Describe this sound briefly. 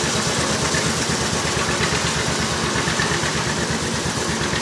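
An engine runs with a steady, fast firing rhythm.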